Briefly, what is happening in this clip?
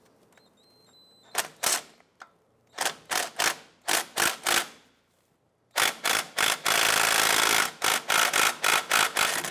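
Hand ratchet clicking as a 12mm bolt is loosened against a wrench: several short back-and-forth strokes.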